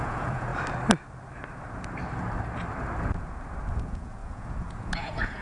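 Boys' voices and shouts outdoors over a rumbling, noisy background on the microphone, with one sharp, loud click about half a second in.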